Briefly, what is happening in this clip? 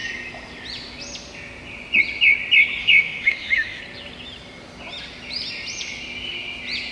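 Small songbirds chirping and twittering in repeated rapid bursts, with a faint steady low hum underneath.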